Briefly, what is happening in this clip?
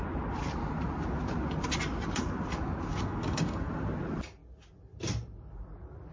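Hotel room door being unlocked and opened.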